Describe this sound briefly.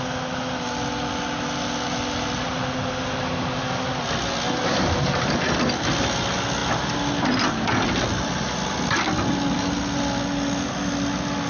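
Crawler excavator's diesel engine running steadily under hydraulic load while it digs and loads soil. Several sharp knocks and thuds come from the bucket and from dirt landing in the dump truck's steel bed.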